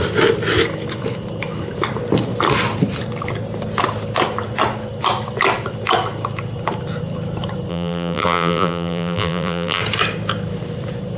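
A spoon knocking and scraping in a plastic bowl of Cheerios as a toddler eats: irregular clicks and small knocks, a few louder ones near the middle.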